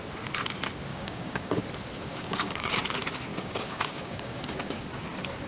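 Scissors cutting open a thin plastic packaging bag, with the plastic crinkling and rustling as it is handled: a few faint, scattered snips and rustles, the sharpest a single click about one and a half seconds in.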